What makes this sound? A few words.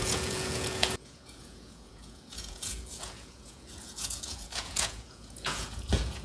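knife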